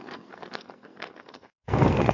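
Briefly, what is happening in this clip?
Motorcycle engine running under way.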